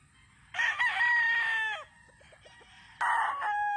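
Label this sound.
rooster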